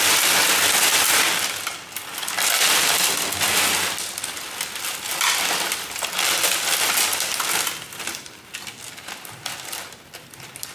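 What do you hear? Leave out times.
Cello hung with chains of safety pins over its strings, bowed so the pins rattle and buzz against the strings and body in a noisy rasp that swells and fades, with a few sharp clicks.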